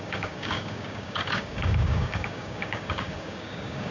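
Computer keyboard keys and mouse buttons clicking: a dozen or so quiet, light clicks at an irregular pace, including the Delete key pressed several times in a row.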